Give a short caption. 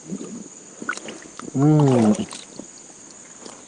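Riverside ambience.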